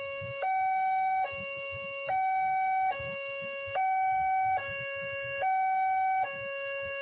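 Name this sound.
level crossing alarm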